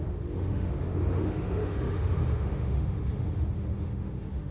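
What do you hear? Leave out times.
Steady low rumble with no clear source.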